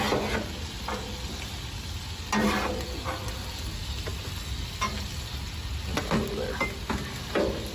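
A metal spatula scrapes and knocks on the steel top of a Blackstone griddle while fried rice is scooped off into a plastic bowl, and food sizzles steadily on the hot griddle. There are several sharp scrapes; the loudest comes about two and a half seconds in.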